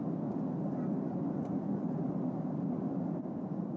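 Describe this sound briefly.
Steady cabin noise of a jet airliner in cruise flight.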